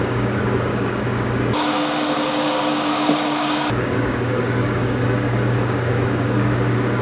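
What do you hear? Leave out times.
A steady machine hum with an even hiss, like a fan running.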